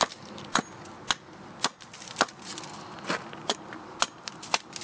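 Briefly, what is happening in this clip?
Hand-forged carving axe chopping a wooden spoon blank held on a chopping block.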